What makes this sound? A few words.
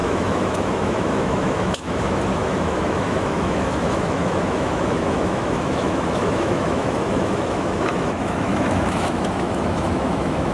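river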